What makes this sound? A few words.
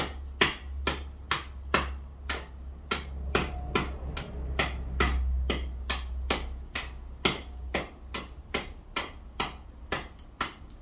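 ice chipping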